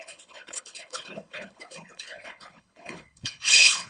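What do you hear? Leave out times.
Water spitting and crackling on the hot leaf-spring steel machete blade as it is cooled, an irregular run of small pops and ticks.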